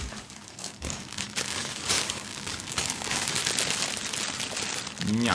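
Clear plastic bags of small LEGO pieces crinkling as they are handled and shaken, with a dense clatter of tiny plastic clicks; the loose pieces are being mixed inside the bags.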